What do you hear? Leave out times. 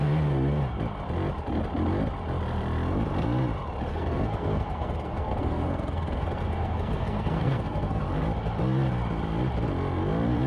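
2021 Husqvarna TE 300i's single-cylinder two-stroke engine revving up and down over and over.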